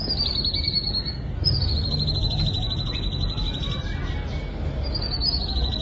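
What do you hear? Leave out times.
A small songbird singing from a treetop.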